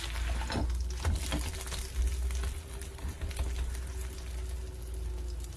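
Minari (water parsley) and shrimp pancake sizzling and crackling in oil in a nonstick frying pan, with a wooden spatula knocking against the pan twice about half a second in.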